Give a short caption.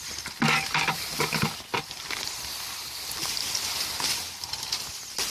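Hands and boots working in a shallow muddy stream: scattered splashes, squelches and rustles.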